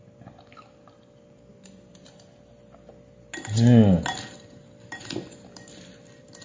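A plastic spoon and fork tossing a dried baby shrimp and tomato salad in a ceramic bowl: faint scrapes and light clicks of the utensils against the bowl. About three and a half seconds in, a short wordless sound from a man's voice.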